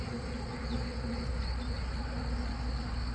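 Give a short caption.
A steady, high-pitched insect chorus from the roadside vegetation.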